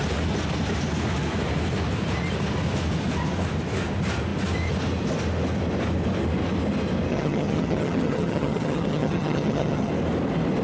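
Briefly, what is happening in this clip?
Freight cars of a passing train, covered hoppers, tank cars and flatcars, rolling by with a steady rumble and clickety-clack of wheels over rail joints.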